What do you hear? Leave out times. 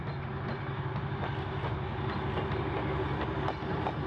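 Diesel-electric rail motor 63RM, powered by two Detroit Diesel 6-71 engines, running as it approaches.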